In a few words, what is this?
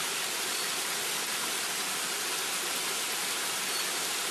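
waterfall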